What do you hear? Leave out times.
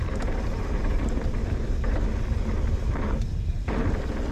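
Wind buffeting a GoPro action camera's microphone while riding a Trek Fuel EX 8 full-suspension mountain bike down a dirt trail, with tyre rumble and frequent knocks and rattles over bumps. The noise dips briefly several times.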